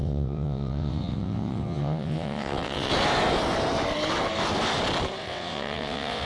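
Drift cars' engines revving, rising and falling in pitch as they slide, with a louder rush of tyre screech from about two and a half seconds in until a little past five seconds.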